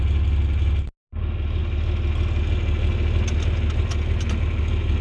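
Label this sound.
tractor engine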